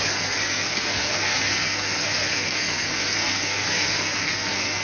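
Steady, even hiss of coconut milk heating in a wok over a lit gas burner as it is brought to a boil.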